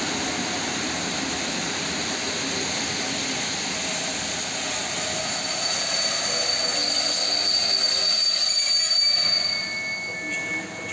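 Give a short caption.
PKP Intercity passenger coaches rolling past along the platform, the wheels rumbling steadily on the rails.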